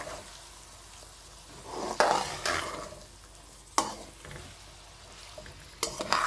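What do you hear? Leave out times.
Spatula scraping and knocking against a kadhai as cut okra is stirred into onion-tomato masala, with a faint sizzle from the hot oil between strokes.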